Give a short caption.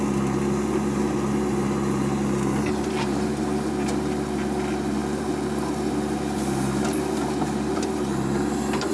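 JCB 3DX backhoe loader's diesel engine running steadily under load while the backhoe digs and dumps soil. A few sharp knocks come through.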